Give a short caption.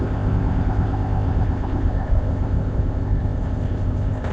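Scania OmniLink CL94UB city bus running, with a steady engine note and road noise.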